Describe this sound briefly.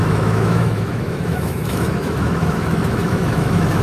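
Truck engine running steadily with road noise while driving, heard from inside the cab.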